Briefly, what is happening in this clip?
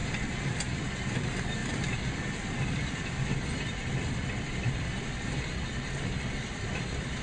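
Engine of a horse-drawn hay baler running steadily, a low hum under a rattling mechanical noise.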